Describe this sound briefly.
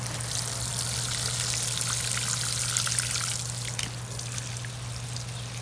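Water streaming from the rose of a watering can onto garden plants, a steady hiss, over a constant low hum.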